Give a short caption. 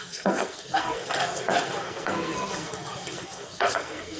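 Wooden pestle knocking and scraping on a comal griddle as toasted mamey seeds and cacao are crushed flat.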